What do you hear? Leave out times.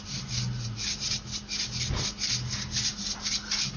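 Salt grinder being twisted over a mixing bowl.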